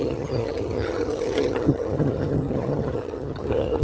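Onewheel electric board's hub motor whining at a steady pitch that wavers slightly and briefly rises near the end, with wind on the microphone and low thumps as the wheel runs over the bumpy dirt trail.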